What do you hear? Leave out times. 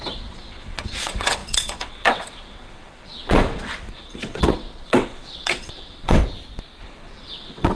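Renault Duster's doors and latches being worked: a series of sharp clicks and several heavy door thuds.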